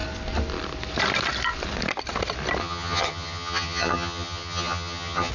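Dry split kindling sticks knocking and clicking against each other as they are laid in a crisscross stack, with a louder scrape of wood on wood a little over a second in.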